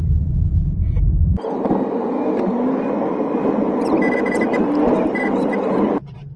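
Car driving, heard from inside the cabin: a low road rumble, then after an abrupt cut about one and a half seconds in, a louder steady hiss of road and wind noise with a few short high beeps in the middle, cut off abruptly near the end.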